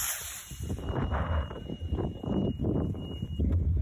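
A model rocket's A3 motor firing at liftoff: a brief hissing whoosh in the first half second. It is followed by wind buffeting and handling rumble on the phone's microphone as it tilts up to follow the rocket.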